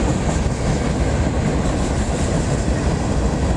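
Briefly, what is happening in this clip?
Freight train cars rolling past close by: a steady rumble of steel wheels on rail.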